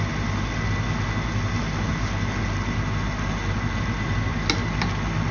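A steady low mechanical hum, with two light clicks of a wooden spatula against the pan of cauliflower and carrots a little before the end.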